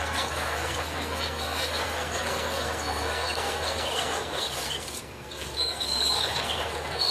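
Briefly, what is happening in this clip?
Heavy machinery running steadily.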